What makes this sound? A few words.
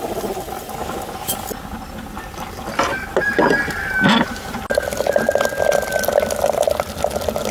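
water pouring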